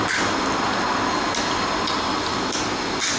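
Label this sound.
candy packaging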